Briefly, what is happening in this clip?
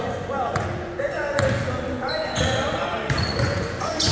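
A basketball being dribbled and bounced on a hardwood gym floor during a pickup game, with sneakers squeaking briefly a few times, in a large echoing gym.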